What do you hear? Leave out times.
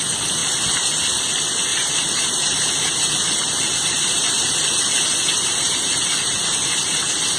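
Heavy rain pouring steadily, a constant hiss of rain falling on a waterlogged lawn and pavement.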